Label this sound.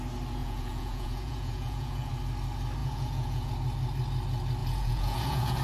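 car engine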